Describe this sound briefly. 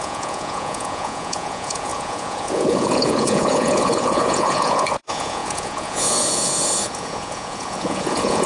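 Scuba diver breathing through a regulator, heard underwater.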